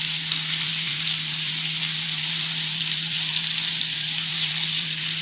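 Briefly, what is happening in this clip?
Egg masala gravy sizzling in a metal kadhai over the flame: a steady frying hiss dotted with small pops and crackles, with a steady low hum underneath.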